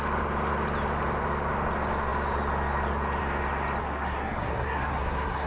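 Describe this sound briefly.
A small motor hums steadily, with a faint fast ticking above it.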